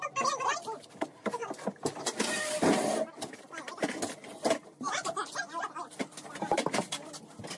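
Knocks, rattles and clatter of a hand truck being wheeled with a heavy appliance across a concrete floor, with a louder noisy stretch lasting under a second about two seconds in. Brief indistinct voices come and go.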